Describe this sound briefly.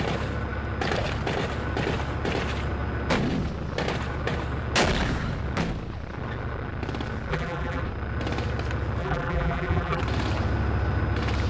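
Gunfire on a tank range: many sharp cracks at irregular intervals.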